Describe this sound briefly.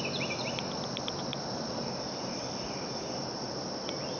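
Outdoor insect chorus.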